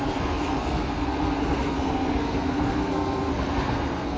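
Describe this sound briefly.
Inside a Class 150 Sprinter diesel multiple unit running at speed: a steady rumble of wheels on rail under the drone of the underfloor diesel engines, with a steady low hum.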